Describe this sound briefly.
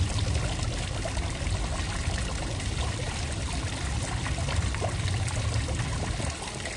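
Running water trickling steadily.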